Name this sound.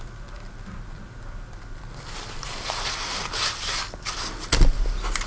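paper towel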